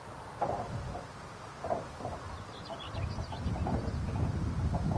Morasko, at the rose brook road - concrete fence
a fence made of concrete slabs. most slabs are loose, knocking about in their fastenings even at a slightest breeze.
Poznan, Poland, 19 June 2014, 14:45